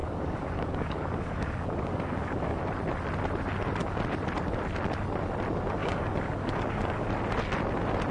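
Heavy wind buffeting on the microphone of a camera mounted on a moving cruiser motorcycle, over the steady low running of the bike's engine.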